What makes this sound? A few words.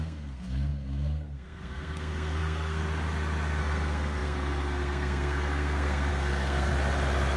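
car engine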